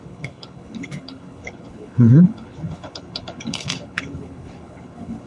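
Eating sounds: scattered small clicks of a plastic fork and of chewing, with a short hummed 'mm' rising in pitch a little over two seconds in, the loudest sound. A few sharper clicks follow about four seconds in.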